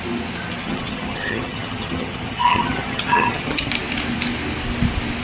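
Light rustling and tapping of a paper-and-plastic bag as powder is shaken out of it over a succulent's roots. A few short, high chirps sound over it, the loudest about two and a half seconds in.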